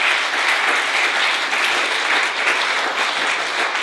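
Audience applauding: many hands clapping in a dense, steady wash that starts just after the talk's closing thanks.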